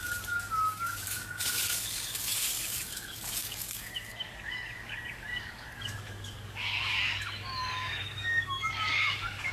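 Birdsong from several birds: short whistled notes, chirps and gliding calls. A rustling crackle runs through the first four seconds, and two brief harsher sounds come about seven and nine seconds in.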